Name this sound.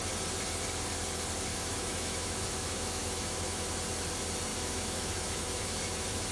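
spray gun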